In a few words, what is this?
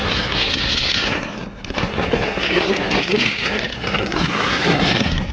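pebbles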